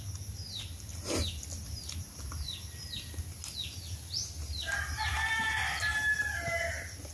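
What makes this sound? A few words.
rooster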